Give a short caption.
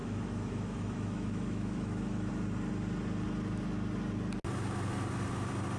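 Small window air conditioner running steadily, compressor and fan humming as it cools the tent.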